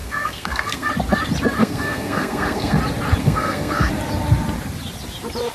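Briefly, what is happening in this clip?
Tringjyrshe chickens feeding in a flock.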